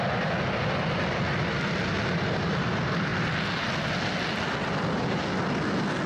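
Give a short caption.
F-22 Raptor fighter jets running their engines at takeoff power, loud.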